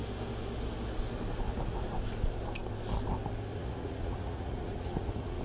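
Steady hum and whoosh of a running shop fan, with a few faint clicks and knocks over it.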